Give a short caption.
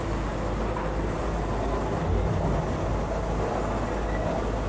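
Heavy demolition excavators' diesel engines running steadily at a concrete demolition site.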